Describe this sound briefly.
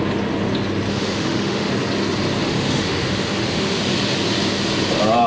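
Razor clams sizzling in hot olive oil in a frying pan.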